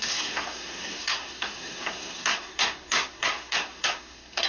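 A spoon scraping and knocking against a pot of cooked white rice as the rice is stirred and fluffed. There are about ten short scrapes, and they quicken to about three a second in the second half.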